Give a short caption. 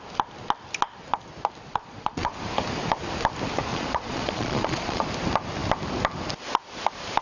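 A wooden pestle pounding in a wooden mortar, grinding black peppercorns.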